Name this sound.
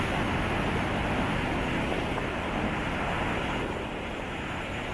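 wind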